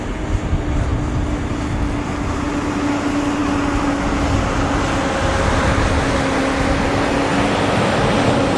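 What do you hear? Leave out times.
Boeing 757 jet engines during its landing: a low rumble with a slowly falling engine tone.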